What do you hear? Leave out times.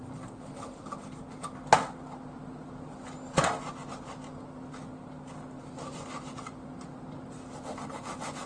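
Kitchen knife chopping soaked seaweed on a cutting board: irregular single knocks of the blade against the board, some much louder than others. The last few cuts are into an onion. A faint steady hum runs underneath.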